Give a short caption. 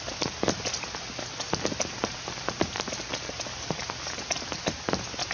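Rain falling: a steady hiss with many irregular drops striking leaves, rock and puddles.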